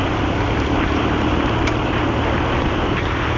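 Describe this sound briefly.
Royal Enfield Himalayan's single-cylinder engine running steadily as the bike rides along a gravel road, with wind noise on the microphone.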